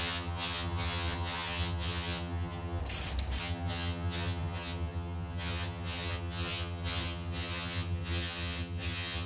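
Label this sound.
spray can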